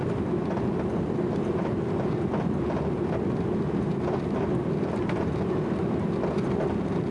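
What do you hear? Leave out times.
Jet airliner's engines at takeoff power heard from inside the cabin: a steady, deep rush of noise with faint knocks from the wheels running over the runway.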